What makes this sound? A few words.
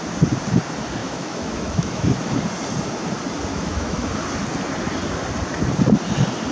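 wind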